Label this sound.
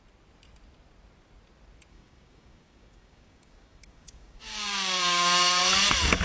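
chainsaw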